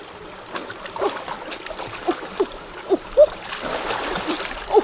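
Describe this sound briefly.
Water sloshing and splashing as a person wades through a stream pool and gropes under rocks by hand.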